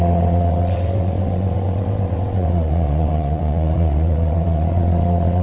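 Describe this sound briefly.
Inside a NABI 42-BRT transit bus under way: the engine and drivetrain run with a steady hum and whine.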